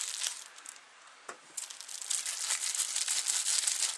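Packaging crinkling and rustling as it is worked open by hand, in a burst at the start and again steadily from about two seconds in, with a single click in the quieter stretch between.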